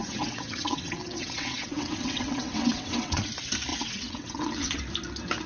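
Kitchen tap running onto raw chicken breasts in a stainless-steel mesh colander in a steel sink as they are rinsed and turned by hand; the water stops shortly before the end.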